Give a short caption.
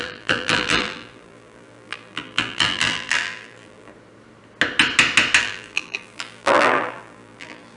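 Small hammer tapping a screwdriver or punch against a small metal clip on a throttle position sensor held in a bench vice, to knock the clip off. Sharp metallic taps come in quick clusters of several strikes.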